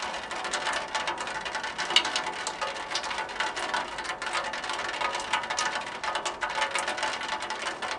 Ленинский пр-т., Москва, Россия - In the yard
In the yard. You can hear water running down the drainpipe and then dripping onto the metal roof of the visor. Snow melts, drops, warm winter. Evening.
Центральный федеральный округ, Россия, 30 January 2020